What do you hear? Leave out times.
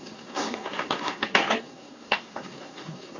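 Small tabletop sounds.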